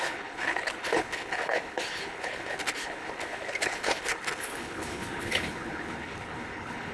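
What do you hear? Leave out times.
Large scissors snipping through kraft cardstock, cutting away a scored strip.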